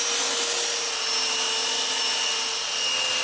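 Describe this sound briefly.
Handheld electric belt sander running on wooden boards with a steady high whine.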